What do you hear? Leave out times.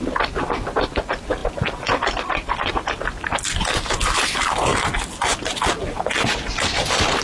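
Close-miked chewing and biting of pizza: a steady, irregular run of small crunches and mouth clicks from the crust and toppings being eaten.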